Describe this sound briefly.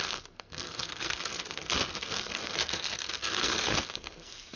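Clear plastic packaging crinkling and crackling as the bagged drills of a diamond-painting kit are handled.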